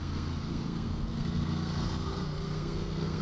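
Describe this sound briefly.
Motorcycle engine running at a steady cruise, heard from the rider's helmet camera with wind noise over it.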